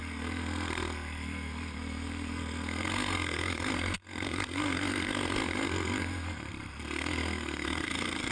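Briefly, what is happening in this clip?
Sport quad ATV engine running hard over a dirt track, its revs rising and falling with the throttle.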